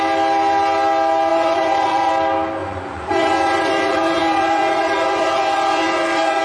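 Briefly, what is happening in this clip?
Air horn of a Ferromex GE Super 7-MP diesel locomotive, leading the train, sounding a steady chord in three blasts.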